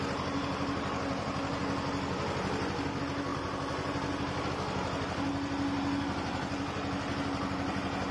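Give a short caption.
Farm tractor's diesel engine running steadily under load while pulling a tillage implement through the soil, heard from the driver's seat.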